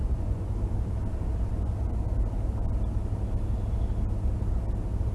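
Steady low engine and road rumble heard inside a moving vehicle, even in level throughout.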